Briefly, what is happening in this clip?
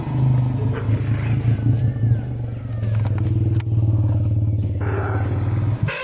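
A family of Asian elephants, calves among them, calling excitedly.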